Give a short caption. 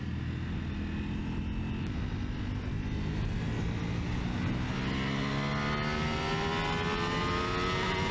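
Ducati Panigale V4S's 1103 cc V4 engine running hard at motorway speed, heard from the rider's seat under wind rush.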